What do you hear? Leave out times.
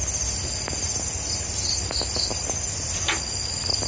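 Night insects: a steady high drone.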